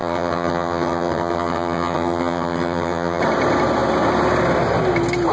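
Case 621D wheel loader's diesel engine running steadily. Near the end there is a short rising whine and a few sharp clicks.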